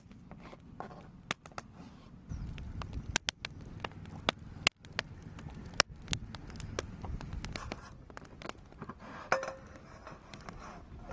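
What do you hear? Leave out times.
Wood campfire crackling.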